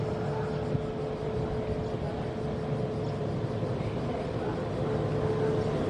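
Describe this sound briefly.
Kintetsu 2610-series electric train pulling away from a station platform: a steady hum while it stands.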